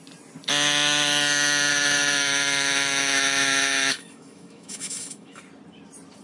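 A RockBros A8 cordless mini electric air pump inflating a scooter tyre through a hose screwed onto the valve. Its motor buzzes steadily from about half a second in, then cuts off abruptly some three and a half seconds later, followed by a few faint clicks.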